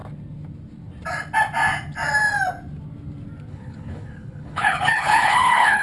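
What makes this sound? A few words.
rooster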